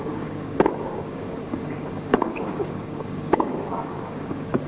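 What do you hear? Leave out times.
Tennis rally on a hard court.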